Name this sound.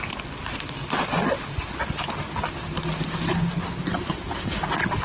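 fabric handling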